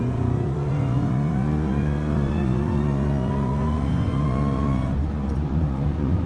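Supercharged 4.6-litre V8 of a 2003–04 Mustang SVT Cobra (Terminator), heard inside the cabin on a full-throttle third-gear pull: the engine note climbs steadily in pitch for about five seconds, then breaks off into a lower rumble as the pull ends.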